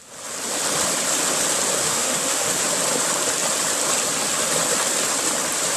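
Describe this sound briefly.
River water rushing over limestone ledges in a small cascade.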